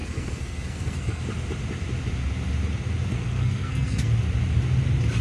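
Yutong bus driving at steady speed, heard from inside the cabin: a steady low rumble of engine and road noise.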